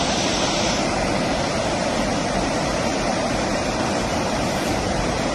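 Steady rush of floodwater pouring over a dam spillway and churning down a swollen river. The high hiss eases a little about half a second in.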